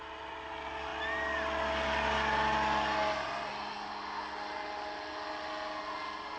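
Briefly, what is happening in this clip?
Radio-controlled 700-size scale AS350 helicopter in flight, its motor and rotors giving a steady whine.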